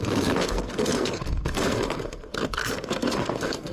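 Hard plastic toy figures clattering and knocking together as hands rummage through a plastic bin of them, a busy rattle of many small clicks that stops abruptly at the end.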